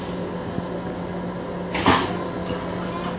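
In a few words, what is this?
toilet flush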